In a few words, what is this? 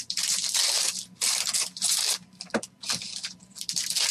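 card pack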